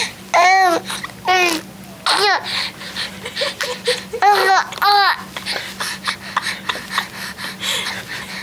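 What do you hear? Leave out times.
Young baby cooing and babbling: a run of short, high-pitched vocal sounds, some rising and falling, with gaps between them.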